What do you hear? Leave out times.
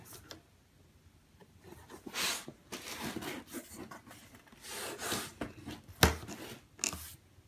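A hand rubbing and brushing over a cardboard shipping box: several soft scraping swishes.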